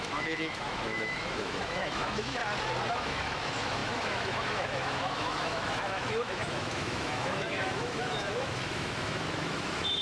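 A tow truck's engine running steadily under overlapping voices and street noise. Near the end it gives way to quieter talk.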